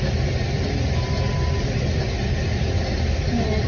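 Steady low background rumble, with a faint brief tone a little over a second in.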